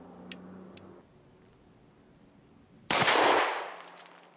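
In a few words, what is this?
pistol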